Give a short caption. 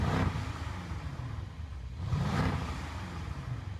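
BMW F10 550i twin-turbo V8 free-revving through a Fi Exhaust valved catback with catless downpipe, valves open. Four quick blips each climb and drop back.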